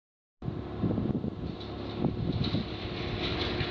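Wind buffeting the microphone, a rumbling noise that starts abruptly about half a second in and carries on unevenly.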